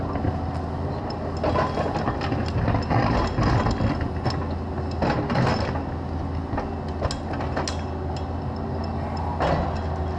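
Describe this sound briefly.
Cat 305.5E2 mini excavator's diesel engine running steadily under hydraulic load while it digs out a tree stump, with repeated sharp knocks and cracks as the bucket tears at the stump and its roots.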